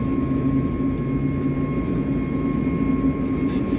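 Steady in-flight cabin noise of an Airbus A321 airliner: its jet engines and the rushing air run on evenly, with several constant hums over the noise. One low hum fades out about halfway through.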